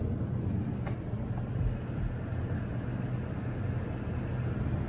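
Toyota Sequoia's V8 engine idling steadily, with a single short click about half a second in.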